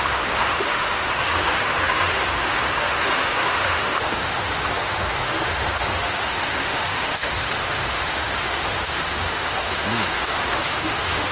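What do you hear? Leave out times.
Shallow river running over rocks, a steady rush of water, with a few short sharp clicks scattered through it.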